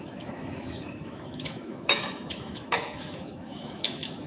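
A few faint, sharp clinks of metal forks against glass bowls as noodles are eaten, the clearest about halfway through and again near the end.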